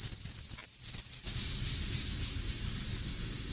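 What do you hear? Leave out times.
Diesel freight locomotives passing close.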